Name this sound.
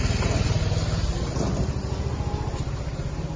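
motorcycle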